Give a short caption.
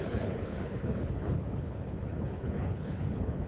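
Riding a motorcycle, heard from a bike-mounted action camera: the engine runs steadily under road noise, with other motorcycles and cars in the traffic around it.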